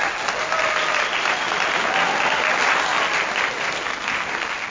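Recorded crowd applause: many hands clapping in a dense, steady patter that eases off slightly near the end.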